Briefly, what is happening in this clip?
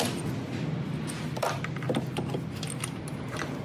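Socket wrench and 5/8 spark plug socket clicking and clinking as spark plugs are unscrewed from a VW 2.5-litre five-cylinder engine: scattered sharp metallic clicks.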